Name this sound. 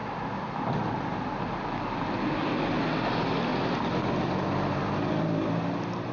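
car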